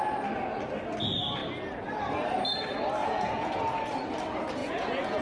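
Spectator voices and shouts in a large gym, with a short, steady, high referee's whistle blast about a second in, starting the wrestling. Two brief, higher chirps follow about a second later.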